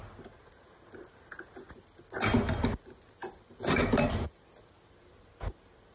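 Lid of a United aluminium pressure cooker being twisted loose and lifted off: metal scraping and clattering, loudest in two short scrapes about two and a half and four seconds in, with a few light clicks.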